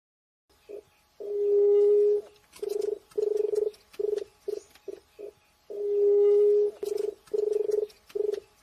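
Juriti (Leptotila ground dove) cooing: a long, low coo followed by a run of shorter coos that come quicker and quicker, given twice.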